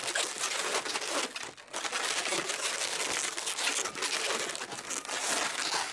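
Latex twisting balloons rubbing and squeaking against each other as they are twisted and locked into pinch twists: a dense, crinkly scratching with short squeaks, and a sharp snap near the end.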